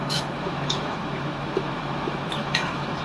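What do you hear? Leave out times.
A metal spoon clicks and scrapes against a stainless-steel bowl several times, with mouth sounds of chewing, over a steady low hum.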